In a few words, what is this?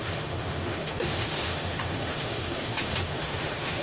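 frying steak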